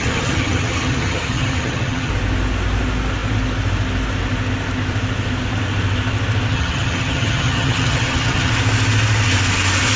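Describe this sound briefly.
Hitachi diesel-electric locomotive running as it approaches slowly.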